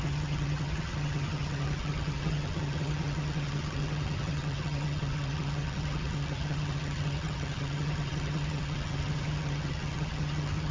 Sound effects > Vehicles
Van Engine Start then Idle
Door close, engine start, then idle of 2018 Ford Transit 11 Passenger Van (US). Recorded with Zoom H1e using onboard mics sitting on short tripod near the vehicle.